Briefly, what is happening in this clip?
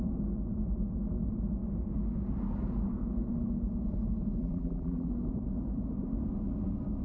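The bike's motor running steadily at a low cruising speed, a constant low hum over wind and road rumble on the handlebar-mounted microphone.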